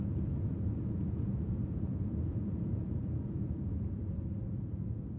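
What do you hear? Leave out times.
Inside the cabin of a Boeing 787-9 on its landing roll.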